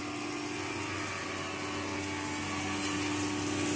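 Woodworking machinery running steadily in a timber workshop, an even motor hum with a constant low drone and a whirring noise above it.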